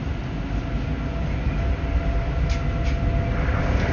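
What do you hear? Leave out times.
Running noise inside a passenger train carriage.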